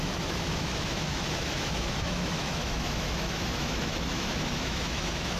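Waterfall close by: a steady, unbroken rush of falling water.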